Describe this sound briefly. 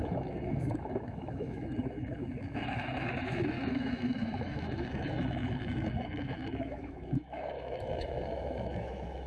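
Underwater bubbling and gurgling as exhaust bubbles stream from a diver's helmet during wet welding.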